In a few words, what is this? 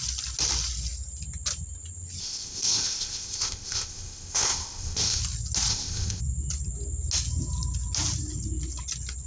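twigs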